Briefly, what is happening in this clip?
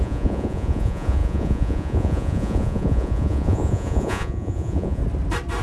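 A passenger bus's diesel engine running with road and cab rattle noise, heard from inside the driver's cab while driving.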